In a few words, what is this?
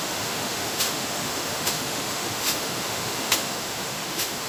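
rapids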